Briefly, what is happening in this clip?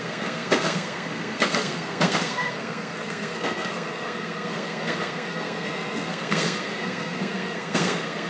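A KiHa 185 diesel railcar running along the track, seen and heard from just behind the driver's window. Its engine and running gear make a steady drone, broken by irregular sharp clicks of the wheels over rail joints.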